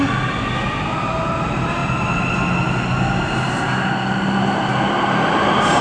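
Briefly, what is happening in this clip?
Siemens Inspiro metro train accelerating away from a station.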